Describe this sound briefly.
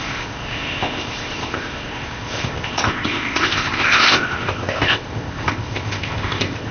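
Soft rustling and handling noises as hair, fabric and small objects are moved about, with a few light taps or clicks.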